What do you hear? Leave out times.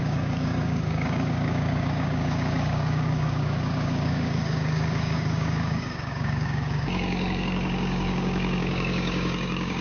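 Tractor diesel engine running steadily under load, driving a super seeder through the soil.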